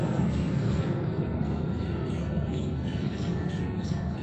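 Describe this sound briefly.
Low, steady rumble of a jet airliner passing high overhead, slowly fading.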